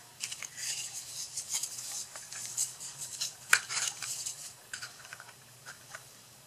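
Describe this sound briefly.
Thin laser-cut wooden kit pieces clicking, tapping and scraping against each other and the table as they are handled and slotted together by hand.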